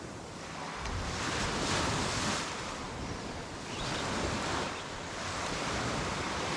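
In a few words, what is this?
ocean waves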